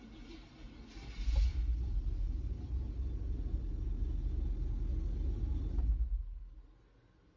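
1990 Chevy pickup engine hotwired: after a short crank it catches about a second in and runs with a steady low rumble for about five seconds, then dies away near the end as the pink ignition wire is pulled off the red battery feed.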